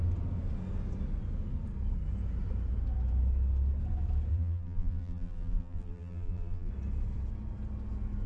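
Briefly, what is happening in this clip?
Garbage truck's diesel engine running with a steady low rumble as it drives, heard from inside the cab.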